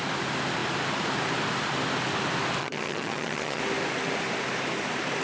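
Mountain stream rushing over rocks: a steady hiss of running water.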